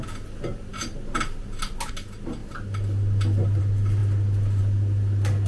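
Light, irregular clicks and taps of a metal food tin being handled and turned in the hand. A steady low hum comes in about two and a half seconds in and carries on.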